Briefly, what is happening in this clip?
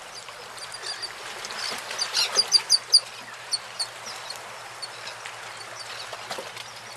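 Birds calling over a steady rushing background.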